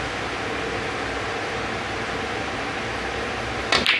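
Hushed arena at near silence, then near the end a single sharp click as a snooker shot is struck.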